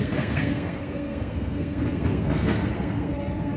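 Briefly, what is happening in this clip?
Freight cars of a Union Pacific manifest train rolling steadily past: a continuous rumble of steel wheels on the rails, with clicking and clacking as the wheels cross rail joints.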